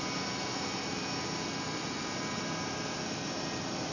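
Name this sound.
hydraulic machinery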